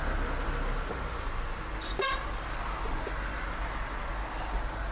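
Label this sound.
vehicle horn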